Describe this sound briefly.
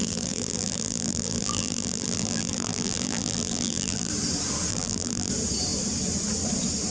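Steady high-pitched insect chorus, like cicadas or crickets, under a low outdoor background rumble, with a few faint clicks.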